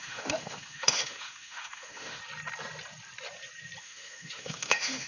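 Water splashing and dripping in a plastic bucket as crabs are lifted out of it by hand. A few sharp clicks and knocks come over it, with a cluster of them near the end.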